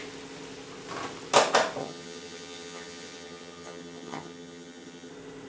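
Slotted plastic spatula working through noodles in a nonstick frying pan, with two sharp knocks in quick succession about one and a half seconds in, then a stainless steel lid set down on the pan. A steady low hum runs underneath.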